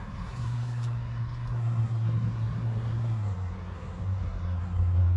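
A low engine drone, its pitch stepping to a new level about half a second in and again about halfway through.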